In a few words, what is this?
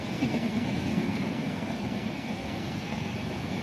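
train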